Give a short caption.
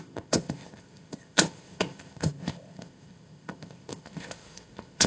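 Hands kneading and squeezing fluffy slime, its trapped air pockets popping in quick, irregular clicks and crackles.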